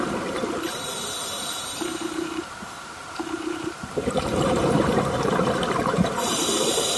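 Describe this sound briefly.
Scuba regulator breathing, with two long rushes of exhaled bubbles.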